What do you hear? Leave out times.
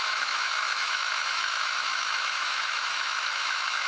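Milling machine running.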